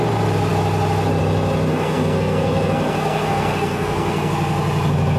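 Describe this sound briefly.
Range Rover Sport SVR's supercharged 5.0-litre V8 starting up through its active quad exhaust and settling into a loud, steady idle.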